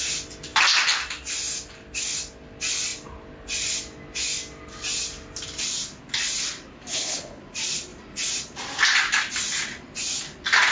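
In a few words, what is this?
spray can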